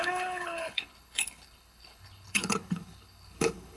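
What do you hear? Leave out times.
Scattered clinks, taps and knocks of hands-on food preparation, glass jars and utensils being handled.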